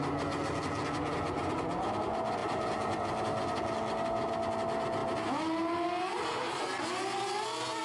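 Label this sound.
motorcycle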